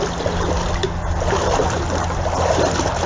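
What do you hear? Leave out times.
Canoe paddles dipping and pulling through river water, with irregular splashing and trickling from the strokes and the moving hull, and a few sharp knocks.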